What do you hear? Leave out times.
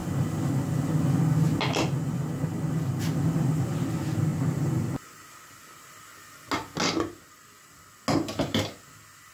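Aluminium pressure cooker lid being worked and lifted off.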